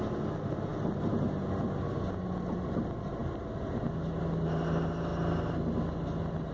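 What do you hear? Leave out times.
Truck engine heard from inside the cab while driving in slow traffic, its pitch stepping up and down several times as the truck speeds up and slows.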